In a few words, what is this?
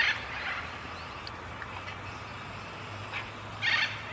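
corella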